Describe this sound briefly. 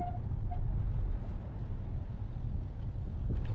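Steady city traffic noise with a low rumble of wind and road on a bicycle-mounted camera.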